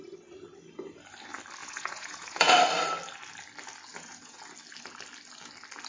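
Fish curry simmering in a frying pan: faint bubbling with many small pops, and a short louder burst of noise about two and a half seconds in.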